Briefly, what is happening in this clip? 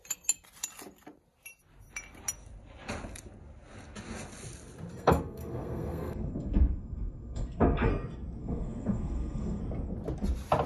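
Steel hand tools (chisels and punches) clinking and knocking together as they are handled in a leather tool roll.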